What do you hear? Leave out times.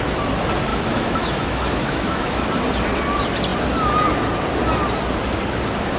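Steady outdoor background hiss with faint, scattered short chirps and ticks.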